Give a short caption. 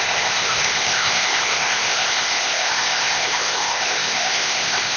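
Steady mechanical noise of machinery running.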